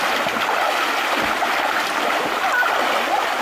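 River water flowing and lapping, with a swimmer splashing through it.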